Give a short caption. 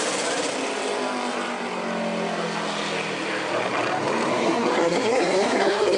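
Super late model stock car's V8 engine running at speed on the oval.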